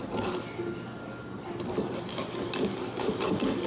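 Wire whisk beating a wet cookie mixture of melted butter, sugar and eggs in a bowl, its wires clicking against the bowl in quick irregular strokes, a little louder near the end.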